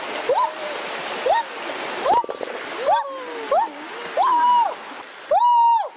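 A high voice calls out again and again, each call sliding up, holding briefly and falling, about eight in all, the longest and loudest near the end, over a steady rushing hiss.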